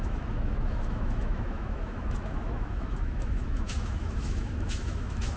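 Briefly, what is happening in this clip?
Steady low rumble of distant road traffic.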